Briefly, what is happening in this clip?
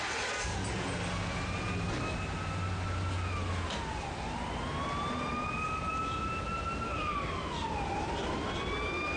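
Fire truck siren, first cycling in a slow wail.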